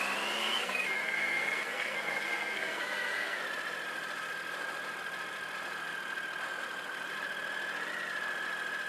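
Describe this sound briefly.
Triumph Sprint ST 1050's three-cylinder engine heard from the rider's seat as the bike pulls away.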